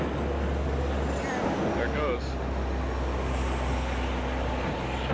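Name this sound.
machinery hum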